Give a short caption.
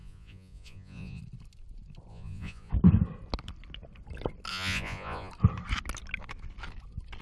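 Sound recorded by an underwater camera: water rushing and gurgling with a low rumble, broken by sharp clicks and knocks and several louder bursts of churning water.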